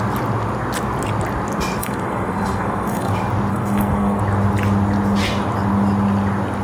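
Someone eating noodles from a bowl: soft handling and chewing sounds, with a metal spoon and chopsticks clicking against the bowl now and then and one sharp clink about six and a half seconds in, over a steady low hum.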